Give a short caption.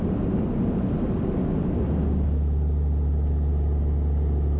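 Cabover Peterbilt 362 semi truck running at highway cruising speed: the diesel engine drones steadily at a constant pitch over road and tyre noise.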